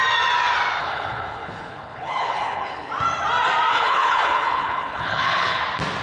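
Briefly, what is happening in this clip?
Volleyball players shouting and cheering in a gym, with a few sharp smacks of the volleyball being hit during the rallies.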